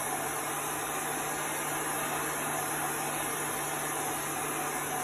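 Handheld dryer running evenly, a rush of blown air over a low hum, drying freshly squeegeed ink on fabric.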